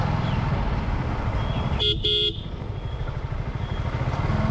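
Yamaha R15 V4's 155 cc single-cylinder engine running at low road speed under a steady rumble of engine and wind, in street traffic. About two seconds in, a vehicle horn gives two short toots in quick succession.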